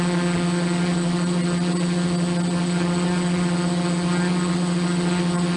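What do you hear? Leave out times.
F450 quadcopter's motors and propellers running steadily while it hovers, a buzzing hum with a firm pitch.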